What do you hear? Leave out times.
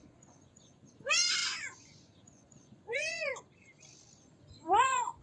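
A kitten meowing.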